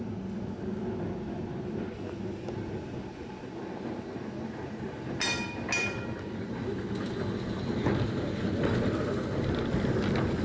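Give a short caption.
Double-deck electric tram running along street track past the listener: a steady rumble of wheels and motor that grows louder as it comes alongside.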